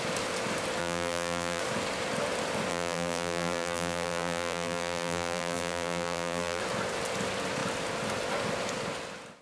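Steady rain falling, with individual drops ticking now and then over an even hiss and a faint steady hum underneath; it fades out about nine seconds in.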